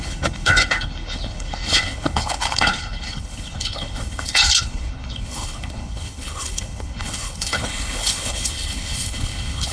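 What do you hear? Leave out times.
Scattered brushing strokes and short knocks: a straw hand broom sweeping dusty ground and concrete, and a plastic basin handled in a concrete trough. A low, steady rumble runs underneath.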